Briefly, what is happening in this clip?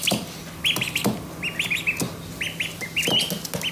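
Birds chirping: many short high-pitched calls in quick succession, with a few clicks among them.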